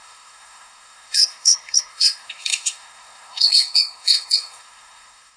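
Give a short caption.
Small rodent squeaking: rapid, high-pitched squeaks in about six short flurries.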